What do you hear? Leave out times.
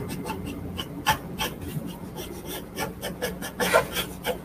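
Pencil shading on drawing paper.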